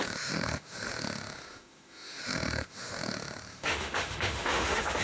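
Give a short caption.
A corgi's close-up breathing noises: a fast run of crackly sniffing and breathing sounds.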